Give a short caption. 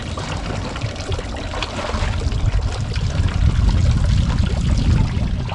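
Water poured from a plastic bag and a plastic can into a tubewell pump, trickling and splashing into the tank below, typical of priming the pump before the engine is started.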